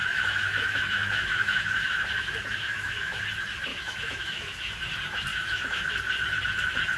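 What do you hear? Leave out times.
Steady chorus of frogs at night: a continuous, rapidly pulsing trill that keeps going without a break.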